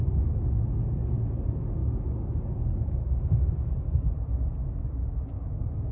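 Road and engine noise inside a Mercedes car's cabin while driving at motorway speed: a steady low rumble.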